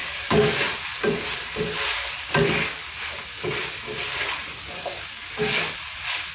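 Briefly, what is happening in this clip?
Sliced potatoes and carrots sizzling in a frying pan, stirred with a wooden spatula: repeated scraping strokes over a steady sizzle.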